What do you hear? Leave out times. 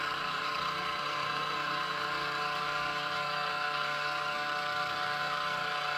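Robotic seam grinder's abrasive wheel grinding the inside weld seam of a steel pipe down to nearly flush. It makes a loud, steady whine with several held tones that does not change.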